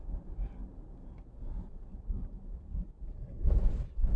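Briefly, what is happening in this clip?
Low, steady road rumble inside a moving car's cabin.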